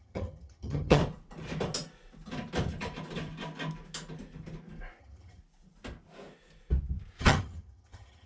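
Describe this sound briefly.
Clicks, knocks and clatter of a portable butane burner being set up on a wooden counter, with its gas canister being fitted and the stove being handled.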